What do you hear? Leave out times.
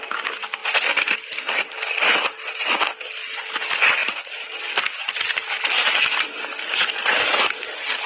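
Refrozen ice chunks coated in matcha tea and milk powder being bitten and chewed close to clip-on microphones: dense, continuous crunching and cracking. A faint steady hum runs underneath.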